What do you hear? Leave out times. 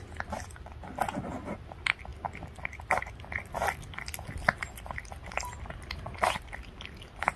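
A Dansung-gae puppy eating soft wet food from a stainless steel bowl.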